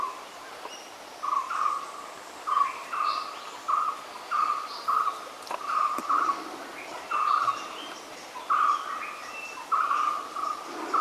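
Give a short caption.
Wild animal calls.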